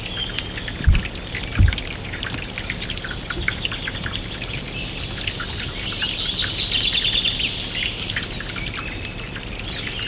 Lukniai, Lithuania, on a tiny ice
two hydrophones placed on a tiny ice
30 March 2017, ~10:00